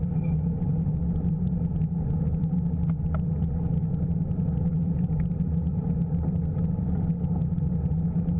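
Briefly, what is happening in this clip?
Steady low rumble of wind and road vibration on a bicycle-mounted action camera as the bike rolls along.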